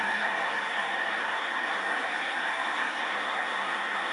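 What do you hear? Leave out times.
Two hoverboard brushless hub motors spinning with no load.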